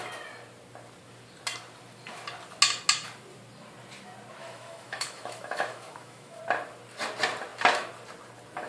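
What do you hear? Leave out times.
Belgian Malinois puppy eating dry kibble from a plastic slow-feeder bowl: irregular clicks and clatters of kibble and teeth against the plastic.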